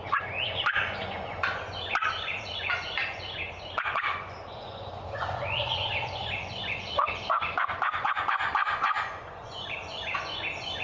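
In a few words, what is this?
turkey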